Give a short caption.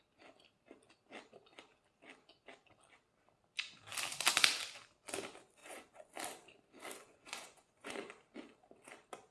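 A person chewing and biting crunchy food, raw vegetables among it, close to the microphone: quick chewing strokes throughout.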